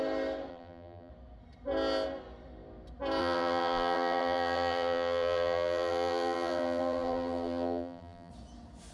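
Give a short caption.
Norfolk Southern freight locomotive's air horn finishing the grade-crossing signal.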